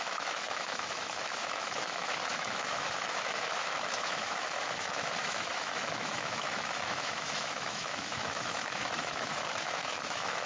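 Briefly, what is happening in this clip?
Heavy rain pouring steadily, with many fine drop ticks as it splashes on water and wet ground.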